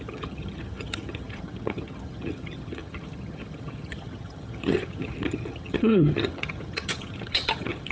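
A mouthful of tortilla chip and buffalo chicken dip being bitten and chewed, with soft crunches and wet mouth clicks. About two-thirds of the way through there is a short falling hum from the eater's voice.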